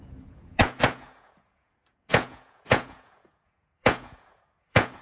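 Six handgun shots fired in three pairs: the first pair very quick, the next two pairs more widely spaced. Each shot is sharp, with a short echo.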